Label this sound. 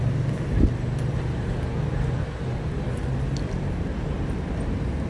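street traffic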